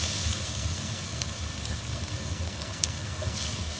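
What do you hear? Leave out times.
Chicken, onion and bell pepper sizzling in a hot wok while a slotted spatula stirs and tosses them, with a few sharp clicks of the spatula against the pan, over a steady low rumble.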